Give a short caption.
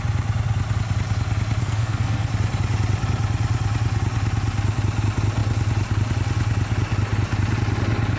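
2004 Aprilia Tuono 1000's 998 cc V-twin engine idling steadily.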